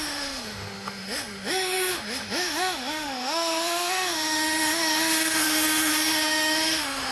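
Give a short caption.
Serpent Cobra 811 nitro buggy's Novarossi pull-start engine revving up and down as the buggy is driven, a high buzzing whine that rises and falls over and over.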